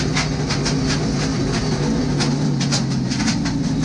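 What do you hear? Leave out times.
Late model stock car's V8 engine heard from inside the cockpit, running at low, steady revs as the car rolls slowly.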